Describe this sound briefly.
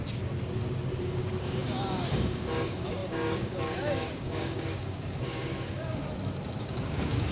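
Street ambience around a walking crowd.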